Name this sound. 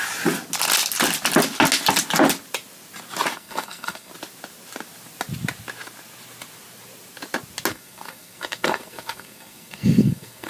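plastic packaging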